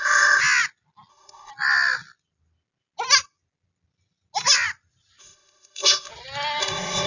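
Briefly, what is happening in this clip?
Young goat kid bleating: short, high, quavering calls, four of them.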